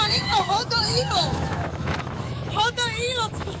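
Roller coaster riders screaming and yelling, high voices gliding up and down in two bursts, near the start and again about three seconds in. Underneath runs a steady low rumble of the moving train and wind on the microphone.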